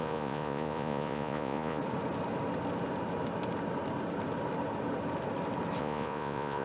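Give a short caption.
Steady hum of a car's engine and cabin running in heavy rain, heard from inside the car.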